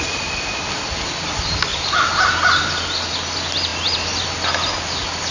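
Wild birds calling: a lower call about two seconds in, then a run of quick, high rising notes. A single sharp click comes just before the first call.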